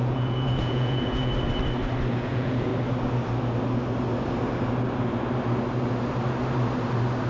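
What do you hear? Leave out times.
Stationary electric commuter train at the platform, its onboard equipment giving a steady low hum.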